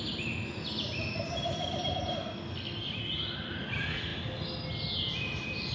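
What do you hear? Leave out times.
A dense swarm of short, high, bird-like chirps from a sound-collage soundtrack played through portable amplifiers.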